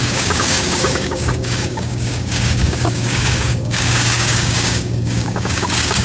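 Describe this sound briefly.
Hens clucking softly while they scratch and burrow through a deep pile of dry oak leaves, the leaves rustling and crackling throughout.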